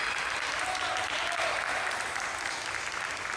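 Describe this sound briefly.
Table tennis balls clicking against paddles and tables in a string of light, sharp knocks, under background voices with a couple of short shouts.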